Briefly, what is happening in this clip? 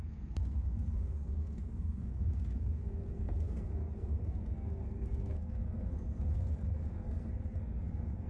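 Scania double-decker coach moving at speed: a steady low engine and road rumble heard inside the cabin.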